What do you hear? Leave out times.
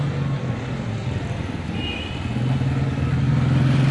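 A car engine idling steadily amid street traffic noise.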